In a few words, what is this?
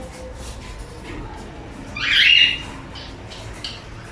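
bird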